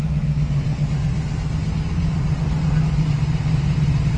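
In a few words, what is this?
car engine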